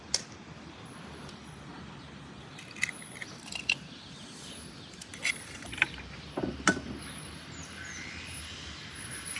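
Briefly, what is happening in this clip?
Hen eggs cracked one after another against a bowl's rim and broken open, a scatter of short, sharp shell cracks and clicks.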